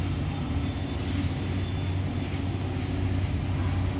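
Steady low mechanical hum, like a motor or machinery running.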